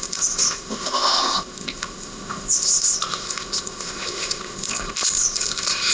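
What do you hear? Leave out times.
Goat bleating.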